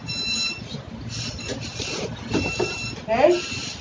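Indistinct voices in a small room with a faint steady high-pitched whine that comes and goes, then a speaker says "Okay?" near the end.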